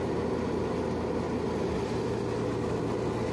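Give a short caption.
Mahindra 575 DI XP Plus tractor's 47 hp diesel engine running steadily while driving a wheat thresher, with the thresher's drum whirring along with it in one unbroken machine din.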